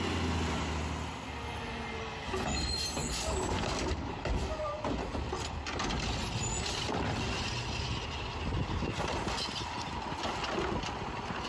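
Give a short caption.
Autocar WXLL front-load garbage truck with a McNeilus Pacific body and Curotto Can at work: engine running.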